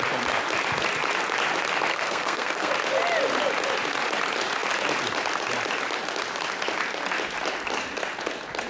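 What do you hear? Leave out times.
A congregation applauding steadily.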